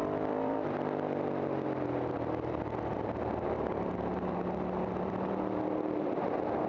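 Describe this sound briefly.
Moto Guzzi V-twin engine of a racing motorcycle at speed on track, its pitch climbing under acceleration and falling away for corners.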